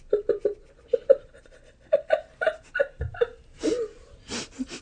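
A string of short, muffled, pitched whimpers from a girl, closed-mouth "mm" sounds of disgust at a gummy she can't bring herself to swallow, with a low thump about three seconds in.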